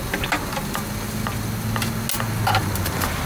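Light, scattered clicks and taps of kitchen things being handled on the counter, with one sharper click about two seconds in, over a faint low hum.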